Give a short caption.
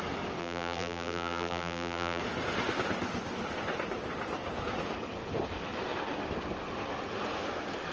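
Intermodal freight train passing close, led by a Siemens Vectron class 193 electric locomotive: a long string of wagons carrying truck trailers rolls by in a steady rush, with occasional knocks from the wheels.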